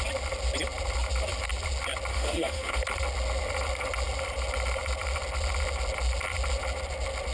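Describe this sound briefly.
Wind buffeting and riding noise on the microphone of a bicycle-mounted camera, a steady loud rumble with scattered clicks and rattles, sped up fourfold.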